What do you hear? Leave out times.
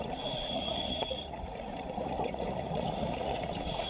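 Scuba breathing heard underwater through a regulator.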